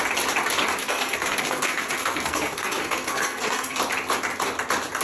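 Audience applauding: many people clapping densely, the clapping slowly thinning out toward the end.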